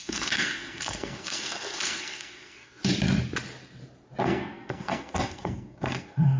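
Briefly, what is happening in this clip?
Hands handling a cardboard snack box and tape: rustling, knocks and thunks.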